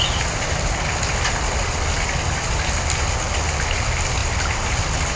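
Steady background noise: a low rumble with an even hiss over it and a few faint ticks.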